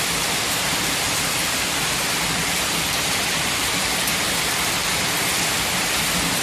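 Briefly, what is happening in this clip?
Heavy rain pouring onto asphalt pavement: a dense, steady hiss that holds at one level throughout.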